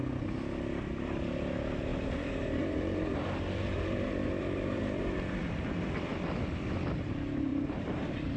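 Enduro motorcycle engine running under light throttle, its revs rising and falling a little as the bike rolls along the dirt track.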